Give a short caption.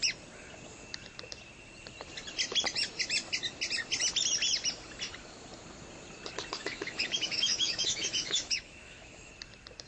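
Red-cockaded woodpeckers calling.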